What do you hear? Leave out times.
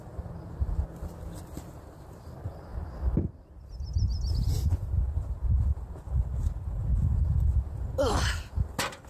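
Electric log splitter working.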